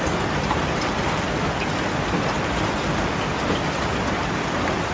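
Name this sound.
rain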